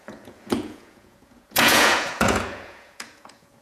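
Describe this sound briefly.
Nail gun firing nails into a timber dado rail.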